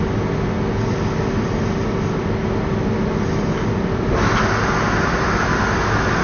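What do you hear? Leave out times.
Steady hum of a Tornos Swiss GT 13 CNC Swiss-type lathe running a cycle, with its mist collector drawing air.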